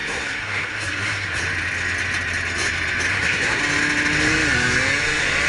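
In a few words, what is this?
motorcycle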